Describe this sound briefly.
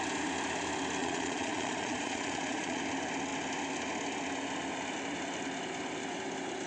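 Compact tracked FMWorld rice combine harvester running steadily with its engine and threshing machinery working as it cuts ripe rice.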